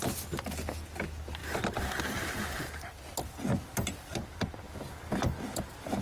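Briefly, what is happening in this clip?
Irregular metallic clicks and taps of a 17 mm wrench turning a stiff nut on the hood release cable bracket under a car's dashboard.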